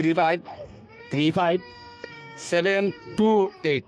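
A person's voice in about five short phrases with pauses between them.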